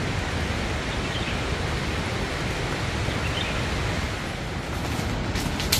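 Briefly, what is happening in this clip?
Steady outdoor ambient hiss, with a few faint, short bird chirps scattered through it.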